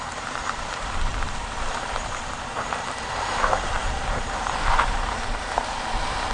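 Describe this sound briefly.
Range Rover L405 crawling slowly over a rocky dirt trail: a low engine rumble, with tyres crunching and popping over gravel and stones.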